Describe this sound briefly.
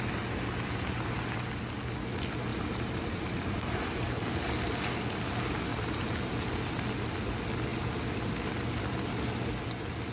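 Food frying and sizzling steadily in hot oil in a pan.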